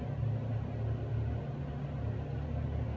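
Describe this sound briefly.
A steady low hum.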